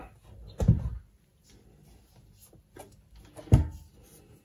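Metal case of a Kenwood TS-2000 transceiver being tipped and set down on a wooden worktop: a few dull thumps and knocks with light rattles between, the sharpest knock about three and a half seconds in.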